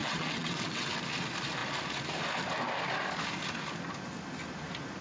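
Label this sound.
cereal box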